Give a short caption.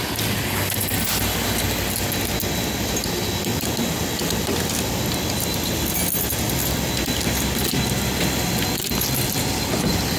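Steady low hum of an idling car, with scattered sharp clicks and taps.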